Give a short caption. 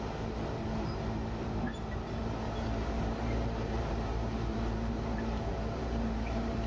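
Tokyu 8500 series electric train running at a steady speed: loud traction motor and gear hum from its Hitachi and Toyo motors, a steady drone over the rumble of wheels on rail.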